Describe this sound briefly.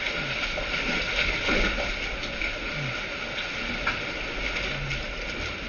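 Sea kayak being paddled along sea cliffs and into a sea cave: water sloshing and lapping against the hull and rock, with paddle strokes.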